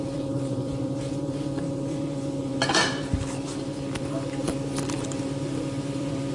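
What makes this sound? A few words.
frying pan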